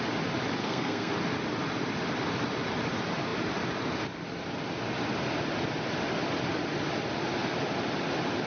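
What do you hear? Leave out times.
Istobal M'Start rollover car wash gantry at work: its spinning brushes swish over the car's body amid water spray, a steady, loud rushing noise.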